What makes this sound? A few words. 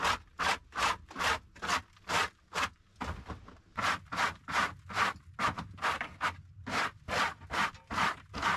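broom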